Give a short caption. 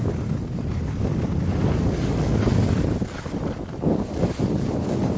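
Wind buffeting the microphone of a camera carried by a skier going downhill, a heavy uneven rumble.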